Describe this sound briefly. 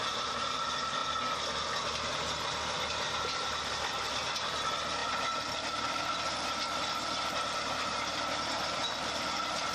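Farm tractor engines and a front-mounted field implement running steadily through stony ground, with a constant high whine over the engine noise.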